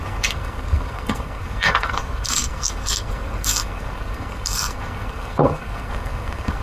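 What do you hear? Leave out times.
A hand spice grinder being twisted, giving runs of quick crunchy clicks, with a few sharp knocks as grinders and jars are set down on a wooden table.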